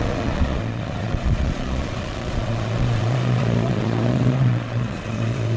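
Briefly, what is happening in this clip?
Off-road SUV engine running steadily under load as it drives through a river ford, with water rushing and splashing from its bow wave; it grows louder as the vehicle comes closer.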